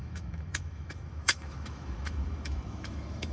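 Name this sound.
outdoor rumble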